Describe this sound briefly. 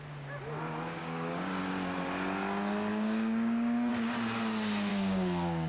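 Small rally car engine running hard on a stage.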